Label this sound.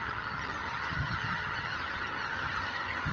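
goose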